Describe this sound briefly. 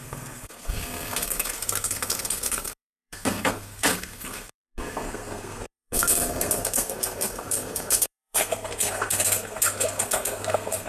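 Pot of sambar boiling on a stove: bubbles popping with a patter of small clicks, and a ladle scraping and clinking against the aluminium pot. The sound cuts out and restarts several times.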